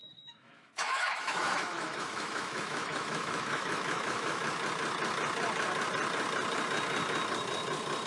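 Inboard marine diesel engine starting about half a second in, then running steadily, heard close-up in its engine bay.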